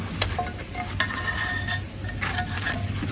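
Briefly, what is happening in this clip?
Knife cutting and scraping at a banana flower's stem and bracts, quiet scattered clicks and short strokes.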